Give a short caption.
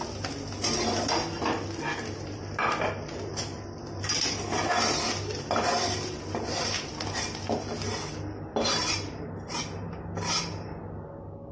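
Long metal spatula scraping and clinking against a metal kadhai as fried mushroom pieces are scooped into a steel bowl, over a faint hiss of frying oil.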